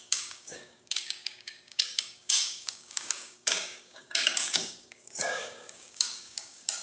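A long-handled socket wrench on the rotor bolt of a KLR650 engine, the rotor held by a bolted holding plate, being worked toward final torque: irregular sharp metallic clicks, ratchet-like ticks and short scrapes.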